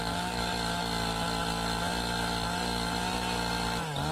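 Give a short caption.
Stihl MS 881 two-stroke chainsaw running at high speed.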